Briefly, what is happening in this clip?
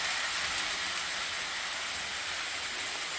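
Lionel O-27 model steam locomotive and train running on three-rail tinplate track, a steady rolling whir of motor and wheels.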